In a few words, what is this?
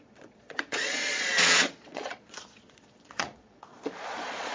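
cordless drill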